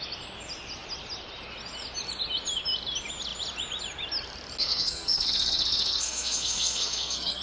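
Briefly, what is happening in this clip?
Songbirds singing in woodland: high, rapid trilling phrases and chirps follow one another closely and overlap, over a faint steady background hiss.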